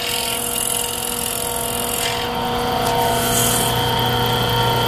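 Wood lathe running with a steady motor hum while a hand-held turning tool cuts the face of a spinning horn disc, the cut heard as a hissing scrape that comes and goes in two long passes.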